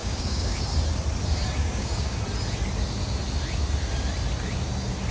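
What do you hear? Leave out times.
Insects chirping in a steady, pulsing high trill, with short repeated chirps and a low rumble underneath.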